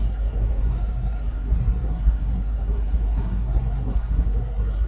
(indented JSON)
{
  "title": "berlin, paul linke ufer - ambience at the Landwehrkanal",
  "date": "2014-10-19 13:00:00",
  "description": "a warm Sunday early afternoon at the Landwehkanal, many people are out on the streets and in parks. at the other side of the canal is a flee market, the drone of a generator, a higher pitched sound of unclear origin, the murmur of many voices, bird's activity in the foreground.\n(SD702, DPA4060)",
  "latitude": "52.49",
  "longitude": "13.43",
  "altitude": "35",
  "timezone": "Europe/Berlin"
}